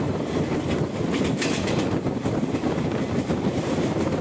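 Passenger train coach running at speed: a steady rumble of wheels on the track with rail-joint clatter, and a sharper clack about one and a half seconds in. Heard from an open window of a non-AC sleeper coach.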